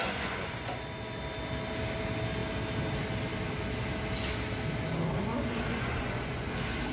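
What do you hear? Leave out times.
TRUMPF TruBend 3120 hydraulic press brake running with a steady hum and a faint steady tone.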